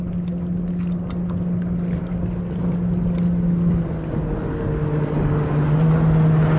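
Bass boat's bow-mounted electric trolling motor running steadily, a hum that shifts pitch about three and a half seconds in, over a hiss of wind and water.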